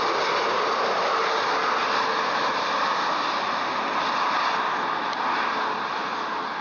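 Boeing 747-8's four GEnx turbofan engines on final approach, a loud steady jet roar with a faint whining tone in it. The roar starts to fade near the end as the airliner moves away.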